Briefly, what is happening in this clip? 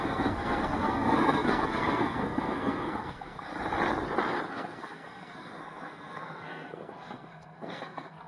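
Wind rushing over the microphone of a snowboarder's point-of-view camera, with the board scraping and sliding over snow on a fast run.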